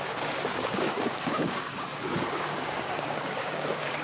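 Shallow seawater splashing and lapping at the shoreline: irregular small splashes through the first two seconds, then a steadier wash of water.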